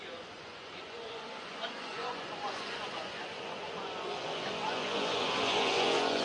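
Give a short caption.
Road traffic passing close by: vehicles swell up and fade away one after another.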